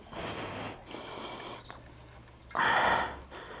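Motorcycle engine running faintly at low speed as the bike is ridden off, with a loud breathy puff close to the microphone about three seconds in.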